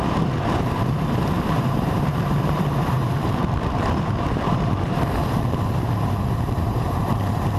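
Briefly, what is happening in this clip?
Steady, loud wind rush over the camera microphone of a road bike descending at around 50 km/h, with a low road rumble underneath.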